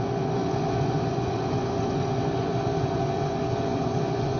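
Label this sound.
wood lathe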